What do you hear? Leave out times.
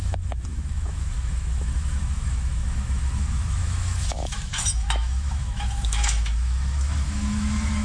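Truck engine running low and steady, with several sharp clicks and knocks scattered through.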